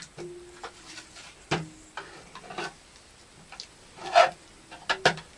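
Scattered light clicks and knocks from hands working at something overhead, with a louder scraping rustle about four seconds in and two sharp clicks just after it.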